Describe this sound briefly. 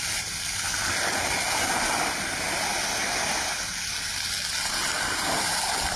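Water jet from a ground fountain spraying up and splashing down onto wet ground, a steady hiss.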